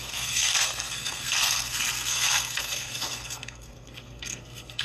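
Footsteps crunching on gravel at a walking pace, fading after about three and a half seconds, with a sharp click near the middle and another near the end.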